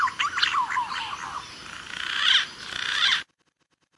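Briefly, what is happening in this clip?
Green pigeon (punai) calling.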